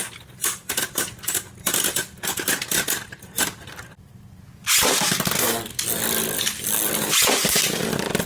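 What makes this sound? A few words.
spinning top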